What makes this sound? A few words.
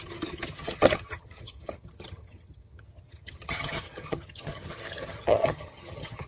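chewing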